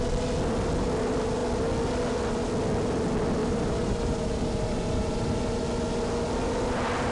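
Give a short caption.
FPV racing quadcopter's brushless motors (DYS BE1806 2300kv on 4S) and propellers whining steadily in flight, picked up by the onboard camera with loud rushing air noise.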